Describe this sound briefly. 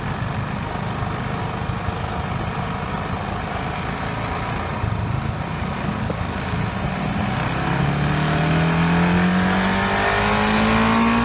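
KTM 690 Duke R's single-cylinder engine accelerating hard.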